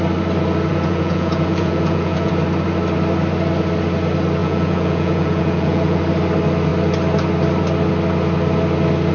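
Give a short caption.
New Holland 6090 tractor's six-cylinder diesel engine running steadily under load, pulling a five-furrow plough, heard from inside the cab.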